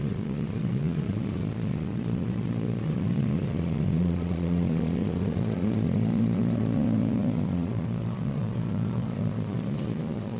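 Low, steady engine rumble with a hum that grows stronger through the middle.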